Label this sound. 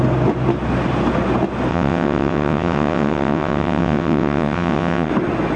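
diesel locomotive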